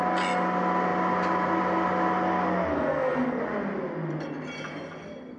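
Glass muntin-bar notching machine's cutter motor running steadily, then switched off and winding down, its pitch sliding lower and the sound fading out over about three seconds. Two short high bursts come during the steady running, about half a second and a second in.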